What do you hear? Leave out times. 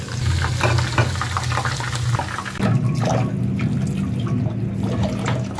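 Water pouring and splashing.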